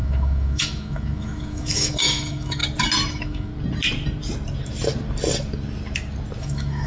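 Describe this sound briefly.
Scattered light clinks and taps of a small fork against a ceramic plate during a meal.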